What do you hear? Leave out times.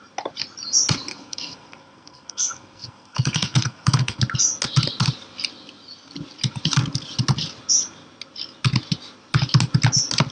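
Typing on a computer keyboard.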